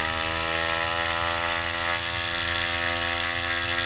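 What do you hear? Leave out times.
Air Tractor crop duster's engine and propeller, heard close up from under the wing.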